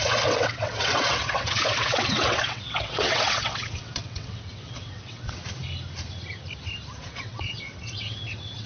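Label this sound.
footsteps in water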